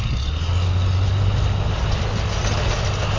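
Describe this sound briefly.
Heavy diesel engine of a tracked earthmoving machine running hard.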